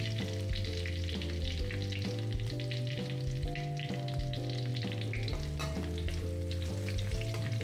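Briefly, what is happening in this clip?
Chopped garlic sizzling and crackling in hot oil in a wok while it is stirred with a spatula.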